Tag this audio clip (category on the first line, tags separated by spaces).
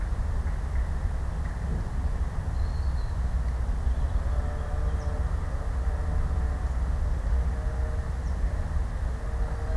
Soundscapes > Nature
natural-soundscape raspberry-pi nature phenological-recording soundscape meadow alice-holt-forest field-recording